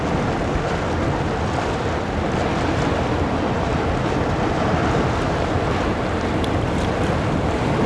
白沙灣, Shimen Dist., New Taipei City - the waves
Big waves, sound of the waves
Zoom H4n+Rode NT4(soundmap 20120625-45 )